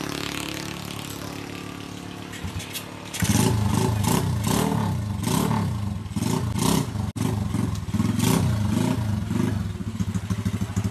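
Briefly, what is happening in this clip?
Honda EX5 motorcycle's single-cylinder engine, built up with a 58 mm block and a TS125 carburettor, running steadily.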